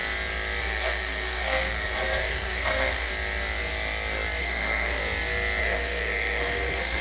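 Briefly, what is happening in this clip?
Electric dog-grooming clippers running with a steady buzz.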